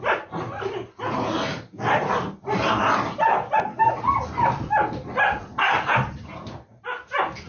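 Komondor puppies playing together, giving a steady stream of short barks and yips, with a quick run of high yips about three and a half seconds in.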